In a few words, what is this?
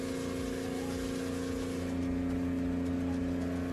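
watermaker pump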